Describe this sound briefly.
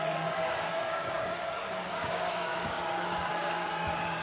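Basketball dribbled on a hardwood court, a few separate bounces, over steady arena background noise with held droning tones.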